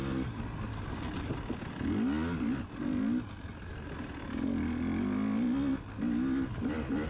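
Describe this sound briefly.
Dirt bike engine heard from on the bike, revving up and down over and over.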